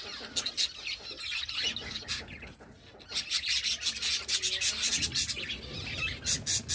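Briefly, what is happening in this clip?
A flock of budgerigars chattering together, a dense stream of rapid warbling chirps and clicks.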